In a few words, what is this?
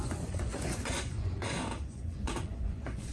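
clicks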